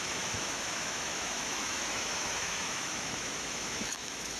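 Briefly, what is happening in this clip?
Steady rushing water of a waterfall and creek, with a few light knocks scattered through.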